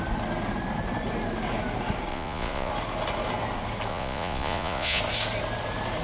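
A Southern electric multiple-unit train approaching along the platform, with the steady rumble of wheels on the rails and a faint whine that rises and then falls, twice. Two short high-pitched hissing bursts come about five seconds in.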